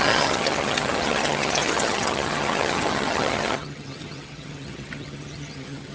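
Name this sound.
river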